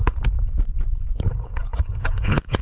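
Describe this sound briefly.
Sea water sloshing and gurgling against an outrigger fishing boat, under a steady low rumble.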